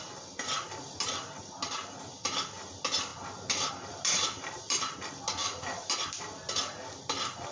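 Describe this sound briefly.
Peanuts being stirred and tossed in a metal kadai with a steel spatula while they roast.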